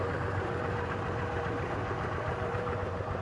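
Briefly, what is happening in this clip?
Diesel engine of a Kubota crawler combine harvester running steadily as it works through mud, with a steady low drone.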